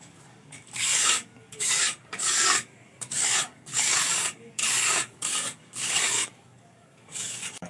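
Mason's trowel scraping along fresh cement plaster on the underside of a concrete door head: about eight rasping strokes in a row, smoothing the surface. The strokes start about half a second in and stop shortly before the end.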